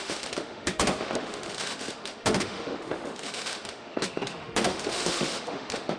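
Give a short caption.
Fireworks and firecrackers going off without a break.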